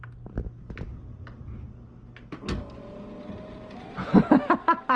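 A few clicks of a wall control button, then a motorised curtain running along its track with a steady electric hum from about three seconds in. Near the end, a person's voice in several short bursts.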